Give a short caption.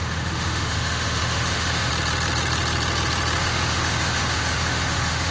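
2007 Dodge Ram 2500's 5.9-liter Cummins inline-six turbodiesel idling steadily.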